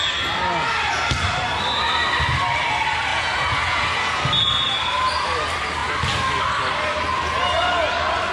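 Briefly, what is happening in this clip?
Busy indoor volleyball hall: shoes squeaking on the sport court over and over, balls being struck and bouncing, and players' and spectators' voices echoing in the large room.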